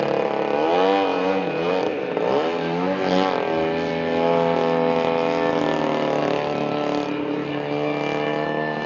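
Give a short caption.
Engine and propeller of a radio-controlled Yak 54 aerobatic model plane flying overhead. Its pitch rises and falls over and over as the throttle changes through the manoeuvres.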